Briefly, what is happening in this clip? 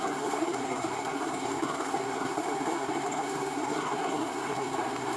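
Cine film projector running: a steady, even mechanical rattle of the film transport, with a constant hum beneath.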